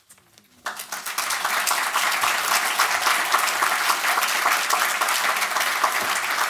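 Audience applauding: after about a second of near silence, many hands clapping start together and go on steadily.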